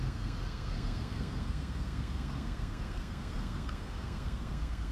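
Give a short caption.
Gravity X210 racing quadcopter's motors and propellers whining as it climbs overhead, the pitch wavering up and down with the throttle.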